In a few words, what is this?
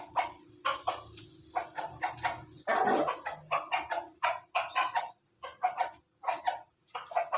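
chicken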